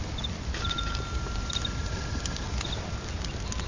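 Layered night-forest ambience: a steady low rumble with scattered sharp clicks and crackles, short high chirps in pairs, and a faint trill. A thin held whistle-like tone enters about a second in and stops past the middle.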